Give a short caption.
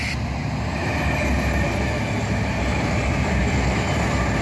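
Double-stack intermodal freight train passing at speed on the adjacent track: a steady rumble and rush of steel wheels on rail with some clickety-clack.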